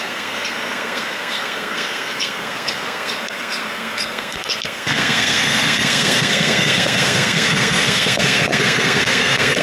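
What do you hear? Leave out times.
Steady road traffic noise.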